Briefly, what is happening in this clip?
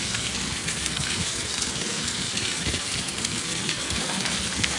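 Heavy rain falling in a steady downpour, a dense, even hiss with no breaks.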